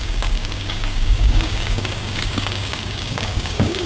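Hot dogs and onions sizzling on a Cuisinart 360 round flat-top griddle, an even hiss with a low hum underneath and a few sharp little clicks and taps.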